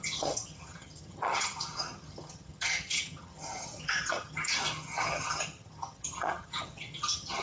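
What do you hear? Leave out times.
Close-up wet mouth sounds of eating a whole live octopus: slurping, sucking and squelching as the tentacles are chewed and pulled at the lips, in a rapid, irregular run of wet smacks and clicks.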